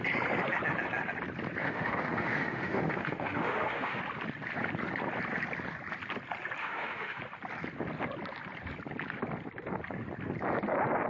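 Water lapping and splashing against the hull of a small boat under way, with wind on the microphone.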